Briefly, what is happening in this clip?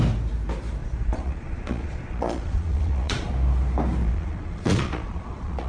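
Bugaboo Cameleon3 stroller chassis being folded and set down: a series of clicks, knocks and clatters from its frame joints and wheels.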